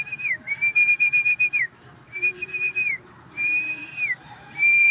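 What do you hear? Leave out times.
A high whistle sounded in more than a dozen notes, the first ones long and steady, the later ones shorter and some trilled, each ending with a quick drop in pitch. It is the whistle a pigeon keeper gives to call a bird into the loft.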